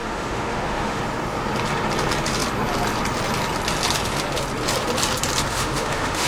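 Steady background noise with faint voices and a few light clicks near the middle.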